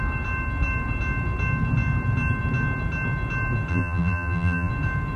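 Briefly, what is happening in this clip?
Railroad grade-crossing warning bell ringing continuously.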